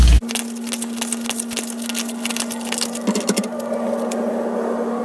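A deck of tarot cards being shuffled by hand: a faint, quick patter of small card clicks that thins out after about four seconds, over a faint steady hum.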